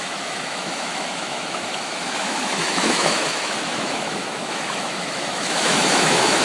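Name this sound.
ocean surf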